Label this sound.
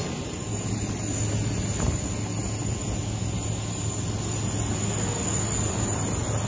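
airport machinery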